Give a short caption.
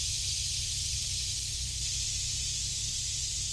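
Loud cicadas in the trees.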